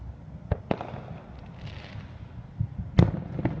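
Aerial fireworks shells bursting overhead: a few sharp bangs, the loudest about three seconds in, over a steady low rumble.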